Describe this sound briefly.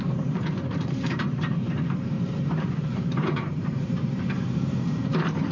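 Excavator's diesel engine running steadily, heard from inside the cab, with the hydraulics working and scattered knocks and scrapes as the bucket and thumb dig a stump and roots out of the soil.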